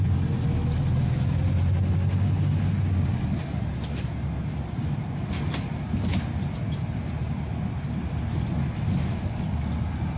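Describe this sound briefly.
Bus engine and road noise heard from inside a moving bus.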